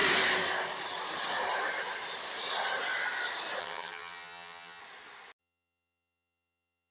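Electric locomotive and its passenger coaches passing along a station platform. The loud rumble and rattle of the train is strongest at first, fades over several seconds, then cuts off abruptly about five seconds in.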